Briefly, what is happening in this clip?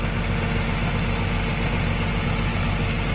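Kubota DC105X combine harvester's diesel engine running steadily while its unloading auger works, with several steady tones and no change throughout.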